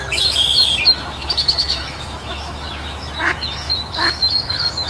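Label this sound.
duck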